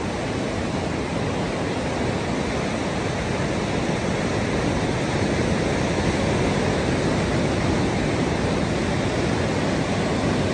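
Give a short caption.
Ocean surf.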